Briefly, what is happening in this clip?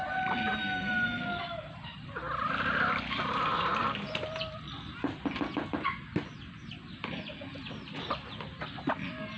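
Roosters crowing and chickens clucking.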